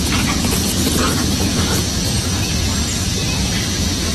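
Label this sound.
dog footsteps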